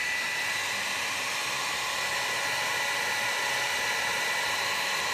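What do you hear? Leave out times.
Hand-held hair dryer running steadily, held close to the plastic steering-wheel paddle housing to heat it: a steady rush of air with a high whine.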